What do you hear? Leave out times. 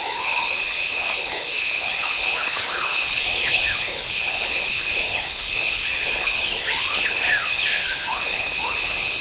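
Forest ambience.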